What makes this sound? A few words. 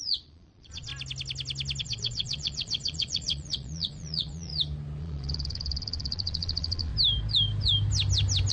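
canary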